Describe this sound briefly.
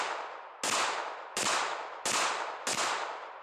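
Handgun fired about twenty times.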